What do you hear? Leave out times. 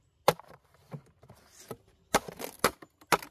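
A machete chopping green bamboo poles.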